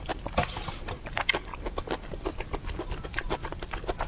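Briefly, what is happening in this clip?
Close-miked eating: biting into and wetly chewing soft food taken from a spicy broth, with sharp irregular mouth clicks and slurps throughout.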